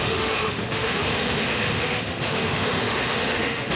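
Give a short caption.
Double-stack container well cars of a freight train rolling past: a steady rumble and clatter of steel wheels on the rails.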